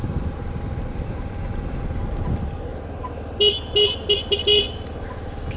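Motorbike running along the road with a steady low rumble of engine, tyres and wind. A bit more than halfway through, a vehicle horn beeps five times in quick succession.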